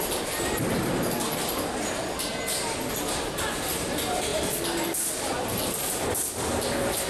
Play Center/Joypark Field Recording at Shopping Mall
The sound of the Play Center inside a shopping mall in Istanbul, Turkey.
You can hear sounds like bowling, people, air hockey.
I recorded this sound with my mobile phone.
You can use this sound any way you want.
air-hockey, airhockey, ambience, ambient, basketball, bowling, children, field, field-recording, gamecenter, joypark, kids, mall, people, play, playcenter, recording